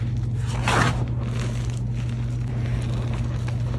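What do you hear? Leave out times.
Hands crushing and pushing through reformed gym chalk powder and chunks: soft crumbling and crackling.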